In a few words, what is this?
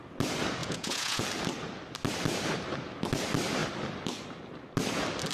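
fireworks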